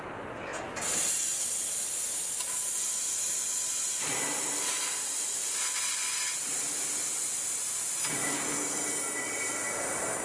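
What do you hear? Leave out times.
Senfeng SF6020T fiber laser tube cutter cutting steel channel: a loud, steady hiss of the assist-gas jet from the cutting nozzle as the beam burns through the steel.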